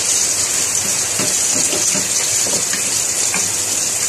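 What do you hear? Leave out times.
Ground pork sizzling steadily as it sautés in a nonstick frying pan, with a few soft scrapes and taps of a wooden spoon stirring it.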